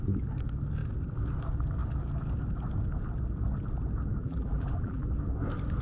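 Steady wind rumble buffeting the microphone, with scattered light ticks of rain striking the jacket and camera.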